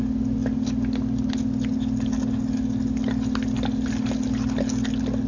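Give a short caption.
Loose potting mix with perlite crackling and ticking as it is worked and pressed into a plastic cup, over a steady low hum.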